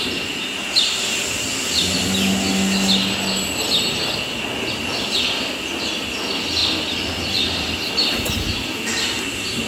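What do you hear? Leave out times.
Holstein cattle mooing, low calls a few times.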